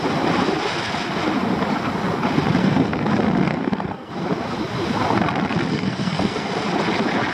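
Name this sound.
wind noise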